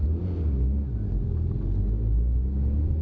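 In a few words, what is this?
car engine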